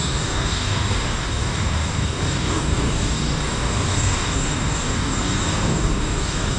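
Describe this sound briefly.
A motorbike riding through heavy city traffic: a steady, dense noise of engines and tyres on the road, with brief faint high squeals coming and going.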